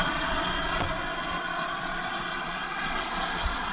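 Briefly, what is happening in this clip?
GWR steam tank engine No. 4247 moving off along the line, with a steady hiss of steam and no clear exhaust beat.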